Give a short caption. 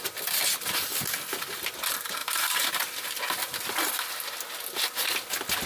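A large cardboard shipping box being handled and unpacked: packaging crinkling and rustling, with scattered sharp clicks and light knocks of cardboard.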